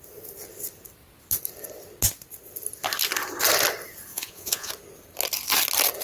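Small clear plastic zip bags crinkling and rustling as the magnetic snap clasps packed in them are handled, after two sharp clicks about one and a half seconds in.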